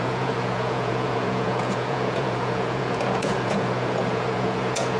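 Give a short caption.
Steady low electrical hum from an idle washing machine.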